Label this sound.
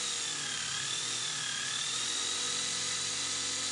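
electric drill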